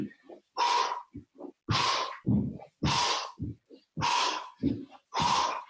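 A man's hard, rhythmic exhales from the effort of holding a plank and moving his legs: about five sharp breaths, roughly one a second, with faint low thuds between them.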